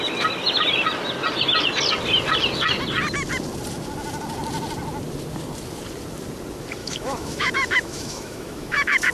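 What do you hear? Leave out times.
Wading birds calling.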